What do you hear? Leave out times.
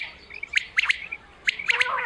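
Quail (batair) calling over and over.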